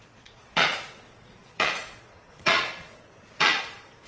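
Chinese cleaver chopping a log of wheat-starch dumpling dough into pieces, its blade knocking sharply on the hard countertop four times, about once a second.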